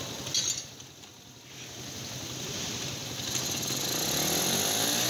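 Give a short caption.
Runner motorcycle engine on a bench engine-test stand.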